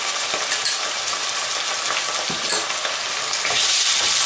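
Sliced onions and tomatoes sizzling in hot oil in a nonstick pan while ginger-garlic paste is stirred in with a wooden spatula. A single knock about two and a half seconds in, and the sizzle grows louder near the end.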